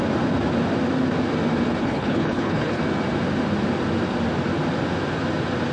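Steady engine and road noise of a Solaris Urbino 18 articulated city bus on the move, heard from inside the passenger cabin.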